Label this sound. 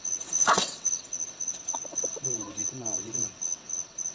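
insect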